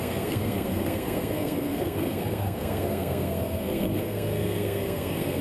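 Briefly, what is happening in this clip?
BMW M3 GT4's V8 race engine running hard, heard from inside the stripped cockpit.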